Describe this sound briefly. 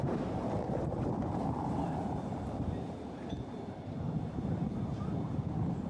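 A van driving past close by on a cobblestone street, its tyres rumbling roughly over the stone setts.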